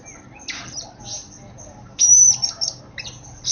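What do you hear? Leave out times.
Blue-crowned hanging parrot (serindit) calling in full voice.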